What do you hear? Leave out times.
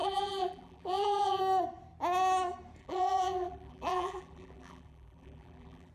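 Baby boy in a high chair vocalizing in a run of about seven loud, drawn-out calls while waiting for his spoonful of food.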